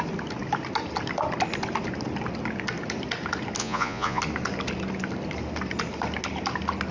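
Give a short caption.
Small wire whisk beating raw eggs by hand in a glass bowl.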